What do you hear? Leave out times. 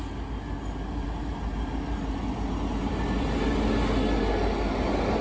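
Freight train approaching and passing close by, led by a Norfolk Southern SD70ACe diesel locomotive, with idling KCS SD70MAC diesels alongside.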